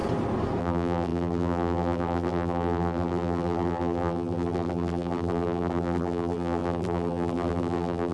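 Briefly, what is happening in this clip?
Machinery of a fly ash and sand-lime brick production line running: a loud, steady mechanical din with a constant hum and a higher steady tone, and a few faint clicks.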